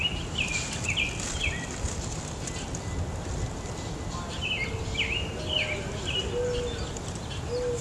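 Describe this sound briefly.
Garden birds singing.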